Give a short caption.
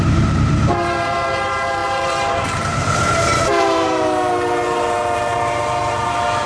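Diesel freight locomotive sounding its multi-note horn in long blasts over the steady rumble of the train: two long blasts.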